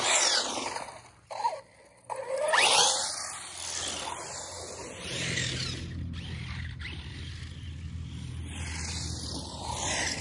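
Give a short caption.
Electric RC truck's motor whining, rising and falling in pitch as it speeds up and slows down over and over.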